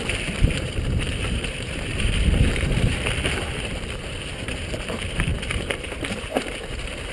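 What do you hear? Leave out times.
Downhill mountain bike riding fast over a rocky dirt trail, heard from a helmet-mounted camera: steady tyre and trail noise with the bike rattling, and a few sharp knocks as it hits rocks.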